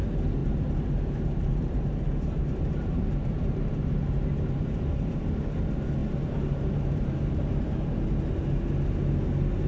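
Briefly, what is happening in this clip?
Steady low drone of a road vehicle heard from inside the cabin at highway speed: engine hum with tyre and road noise.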